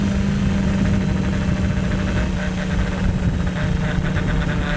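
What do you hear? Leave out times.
Drone's propellers and motors whirring steadily in flight, heard from its onboard camera.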